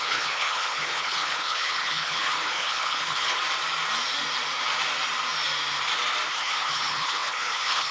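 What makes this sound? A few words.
power tool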